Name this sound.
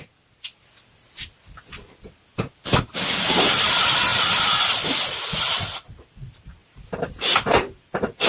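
cordless drill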